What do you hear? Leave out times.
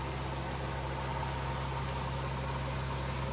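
JCB 3DX backhoe loader's diesel engine running steadily, its rear wheel turning in shallow river water and throwing up a constant splashing spray.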